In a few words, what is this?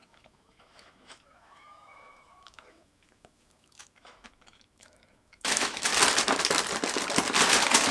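paper packaging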